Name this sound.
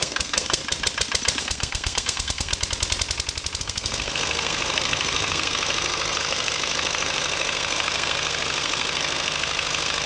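diesel engine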